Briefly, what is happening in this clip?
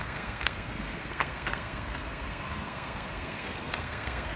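Mountainboard wheels rolling on the road with wind buffeting the phone's microphone, a steady rough rumble with a few small clicks.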